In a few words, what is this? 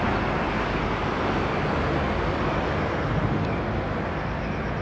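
ambient noise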